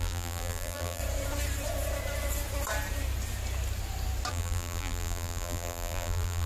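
A metal ladle clinks once sharply against a steel plate while curry is served, with a fainter tap a moment later. A faint buzzing comes and goes in the background.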